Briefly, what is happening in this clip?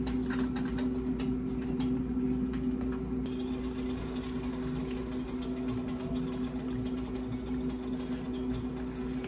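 A steady low motor hum throughout.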